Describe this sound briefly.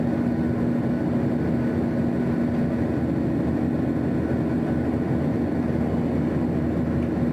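Boeing 737 cabin noise in flight: the turbofan engines and airflow make an even rushing drone with a steady low hum running under it.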